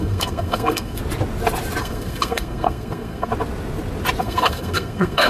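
The tip of a small screwdriver scratching and scraping on a printed circuit board, heard as irregular short scratchy clicks. The clicks grow louder and closer together near the end.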